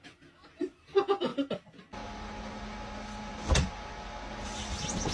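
A small electric motor hums steadily from about two seconds in, with one thump near the middle and high chirps near the end. Before it come faint clicks and a few short, louder sounds.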